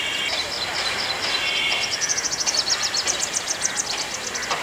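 A bird singing a fast run of short, high chirps, about ten a second, that climb in pitch through the middle and drop back near the end, over faint steady outdoor hiss.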